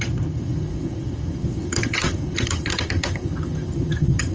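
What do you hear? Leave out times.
Light, irregular plastic clicks and taps of a LEGO brick model being handled, its landing-gear parts knocked and fingered, with a few soft low bumps.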